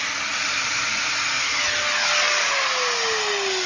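An electric power tool's motor running with a loud, steady rushing hiss. Under it a hum holds one pitch, then slides steadily lower from about two and a half seconds in.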